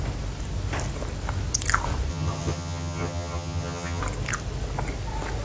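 Close-miked chewing of a mouthful of chicken pizza, with moist mouth clicks and crunches of crust; the loudest crunch comes about two seconds in. A steady low hum runs underneath.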